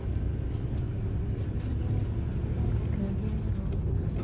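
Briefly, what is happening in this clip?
Steady low rumble of a city bus's engine and tyres on the road, heard from inside the bus.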